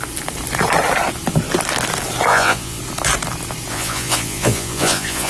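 A spoon stirring bow tie pasta in a pot of boiling water, with scattered clinks and scrapes against the pot.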